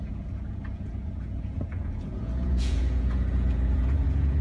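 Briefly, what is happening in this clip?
Car driving through slow city traffic.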